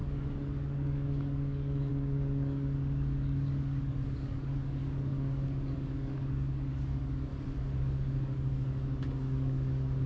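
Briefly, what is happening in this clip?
A steady low mechanical hum with a few fainter overtones, its pitch wavering slightly, like a machine or engine running unseen.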